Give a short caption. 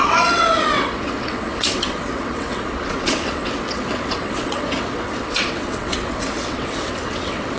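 Close-miked eating noises of people eating rice and chicken curry by hand: frequent small smacks, chews and clicks.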